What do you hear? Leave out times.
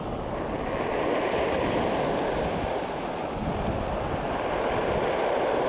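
Sea surf breaking and washing up a pebble beach.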